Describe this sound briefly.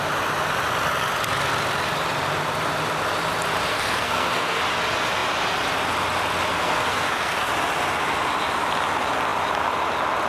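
Steady city road traffic: cars and scooters driving past close by, a continuous rush of engines and tyres that swells several times as vehicles go by.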